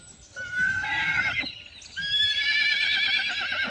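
Horse whinnying twice: a short call about half a second in, then a longer one of about two seconds with a wavering pitch.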